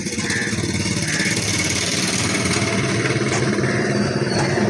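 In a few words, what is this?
engine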